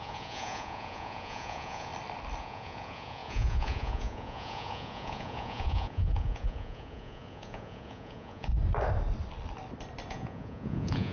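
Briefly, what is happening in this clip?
Handheld battery milk frother whirring steadily as its whisk whips a small amount of cream stiff in a glass.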